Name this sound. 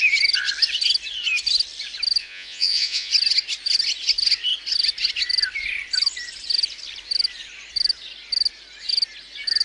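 crickets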